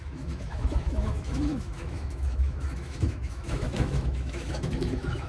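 Racing pigeons cooing in a loft, low repeated coos, with a short flutter of wingbeats as one bird flies up about three and a half seconds in.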